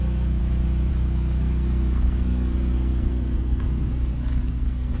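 A 7000-running-watt gasoline generator running steadily: a constant, loud low engine drone with no change in speed.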